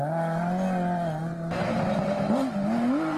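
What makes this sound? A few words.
rally car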